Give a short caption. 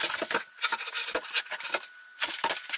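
Irregular light knocks, taps and clicks of hand tools and door-frame parts being handled and set down during a door frame installation.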